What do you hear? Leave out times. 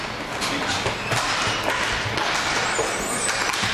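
Inline hockey play.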